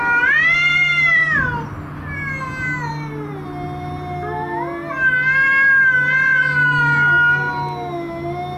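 Domestic cats caterwauling in a territorial standoff. A loud drawn-out yowl rises and falls, followed by quieter wavering moans. A second long, loud yowl comes about four and a half seconds in and sinks into low moaning near the end.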